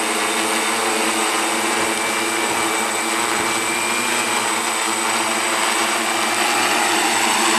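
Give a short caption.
Electric motors and propellers of an enRoute Zion AC940 crop-spraying multicopter, a steady buzzing hum as it comes down to land, growing louder as it nears.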